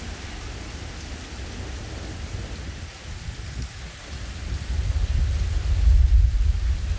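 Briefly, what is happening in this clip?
Heavy rain pouring steadily in a thunderstorm.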